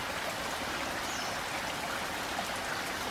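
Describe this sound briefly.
Small rocky creek flowing and trickling steadily over stones, with a few short high chirps.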